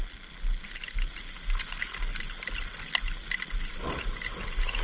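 Low, gusting rumble of wind buffeting the microphone, with faint scattered ticks.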